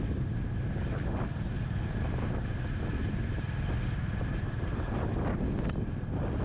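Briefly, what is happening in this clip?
Steady wind rushing over the microphone of a motorcycle cruising at highway speed, over the low, even drone of the Honda CB350's single-cylinder engine.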